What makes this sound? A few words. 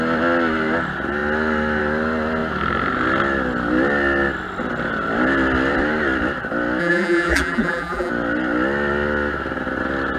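dirt bike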